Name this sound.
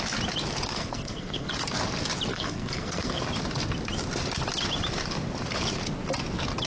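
chicks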